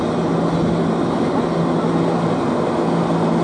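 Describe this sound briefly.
Aircraft turbine engine running.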